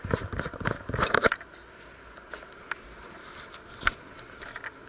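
Handling noise: a quick run of small knocks and clicks for the first second and a half, one sharp knock about four seconds in, then a few lighter ticks and a brief rustle near the end.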